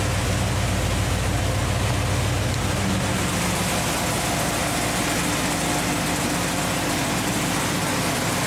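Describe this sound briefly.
Big-block Chevrolet V8 on an engine dyno idling at about 850 rpm.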